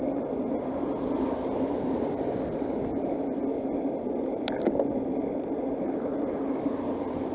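Steady rushing noise of a bicycle ride, wind and rolling noise, with two sharp clicks in quick succession about four and a half seconds in.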